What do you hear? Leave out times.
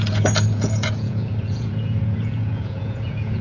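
Steel thread taps clinking against one another as a hand picks through a drawer of them.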